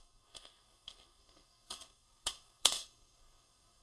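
A handful of separate computer keyboard key presses, about five sharp clicks spread over three seconds, as selected text in a code editor is deleted.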